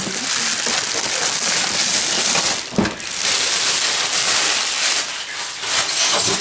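Clear plastic wrapping bag rustling and crinkling as it is pulled off a new inkjet printer and bunched up, with one sharp click about three seconds in.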